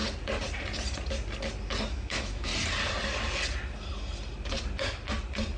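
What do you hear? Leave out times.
Wire whisk beating cake batter by hand in a stainless steel bowl: a wet scraping swish.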